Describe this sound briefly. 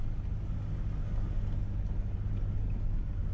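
Pickup truck driving, its engine and road noise a steady low drone heard from inside the closed cab.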